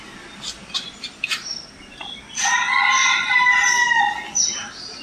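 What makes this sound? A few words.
rooster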